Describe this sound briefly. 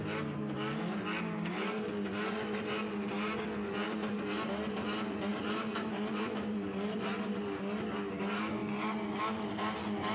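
Minivan engine held at high revs, its pitch steady with slight wavering and a rough crackle over it, as the van spins its front wheels in a burnout.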